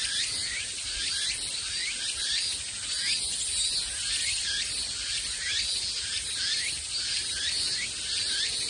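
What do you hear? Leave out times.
Summer insects, cicadas among them, calling in the lakeside woods.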